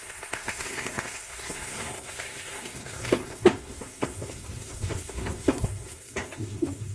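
Paratha sizzling in ghee on a hot tawa, with a steel spoon scraping across it and a few sharp taps of the spoon on the pan, the loudest a little before halfway.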